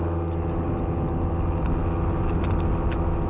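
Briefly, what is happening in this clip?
Paramotor engine and propeller running steadily at cruising power in flight, heard close up from the pilot's harness.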